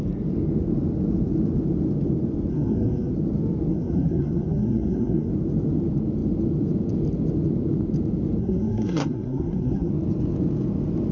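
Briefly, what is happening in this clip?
Steady cabin noise inside a Boeing 737-900 climbing after takeoff: its CFM56-7B turbofans and the airflow make a dense, even low rumble.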